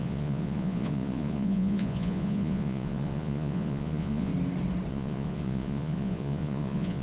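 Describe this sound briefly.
A sheet of origami paper being folded and creased by hand: light rustling with a few sharp crinkle ticks, over a steady low hum.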